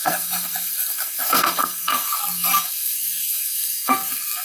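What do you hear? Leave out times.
The sheet-steel case of a computer power supply being handled as its cover is lifted off the circuit board: scattered sharp clicks and light metal knocks.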